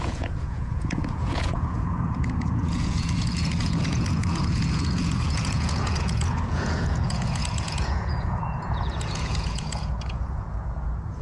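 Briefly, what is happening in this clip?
Steady low wind rumble on the microphone.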